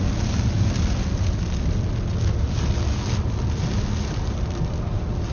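Steady low rumble with a hiss over it, heard inside a car driving through heavy rain: road and car noise mixed with rain on the body and windows.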